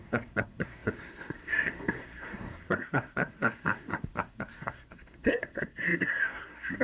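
A man laughing in a long run of short, quick bursts, with a brief lull about one and a half seconds in before the laughter picks up again.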